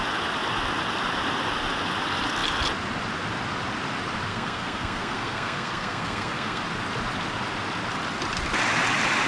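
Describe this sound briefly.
Rushing water of a shallow rocky stream tumbling over stones.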